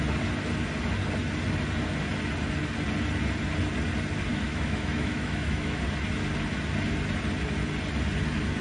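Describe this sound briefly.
Bosch Series 6 i-dos front-loading washing machine running its wash tumble: a steady motor hum under the swish of a load of wet fleece hoodies turning in the drum.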